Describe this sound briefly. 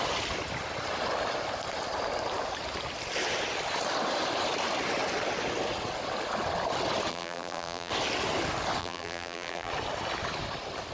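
Sea waves breaking and washing onto the shore.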